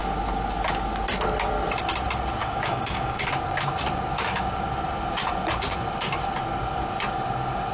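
Typing on a computer keyboard: faint, irregular key clicks, a few strikes louder than the rest, over a steady faint whine.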